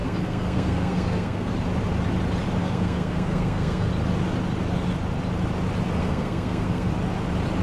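Steady road-traffic noise with a low, even engine hum.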